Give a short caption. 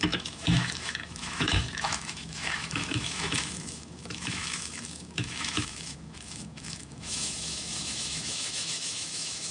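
Gloved hands kneading hamburger mixture of ground meat and onion in a glass container, with irregular squelches.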